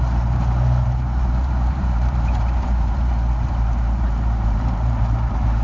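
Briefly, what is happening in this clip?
Engine of an older vehicle running at a steady cruise around 2,500 rpm, heard from inside the cab while driving.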